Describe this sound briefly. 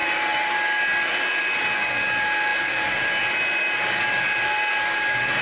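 Hoover Linx BH50010 18-volt cordless stick vacuum running, sucking up coarse salt from a hardwood floor. It gives a steady high whine over a rushing hiss.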